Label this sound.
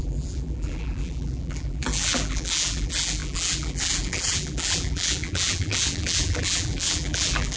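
hair comb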